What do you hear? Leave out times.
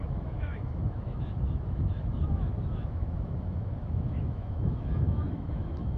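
Constant low rumble of wind on the microphone.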